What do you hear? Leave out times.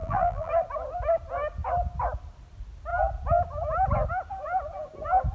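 A pack of beagles giving tongue as they work a scent line.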